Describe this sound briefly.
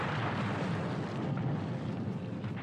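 Battle noise.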